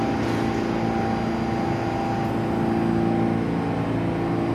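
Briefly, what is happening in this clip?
New York City subway train pulling out of the station.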